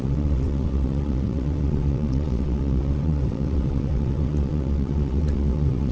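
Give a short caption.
Steady cabin noise inside an Airbus A319-131 airliner: an even, low rumble from its engines and the air around the fuselage, with no change in power.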